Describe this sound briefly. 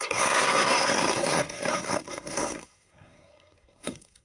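Steel trowel scraping and working wet mortar against concrete blocks.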